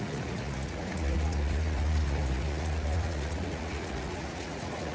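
Steady rain falling and hitting the roofs and ground, with a low rumble joining in from about a half to three and a half seconds in.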